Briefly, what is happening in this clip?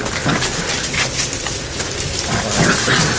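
Springer spaniel puppies scuffling and play-wrestling in a fabric play tunnel: irregular rustles, scrabbles and little knocks throughout.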